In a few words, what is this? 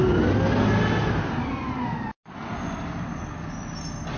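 garbage truck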